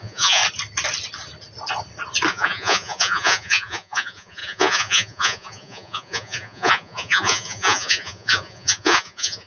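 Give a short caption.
Chewing and biting of crispy roast pork head: a dense, irregular run of crunches and wet mouth clicks.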